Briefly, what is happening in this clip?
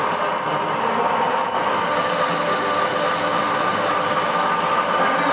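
Centre lathe running steadily as a tool turns a metal bar, with a constant machine whine of several held tones.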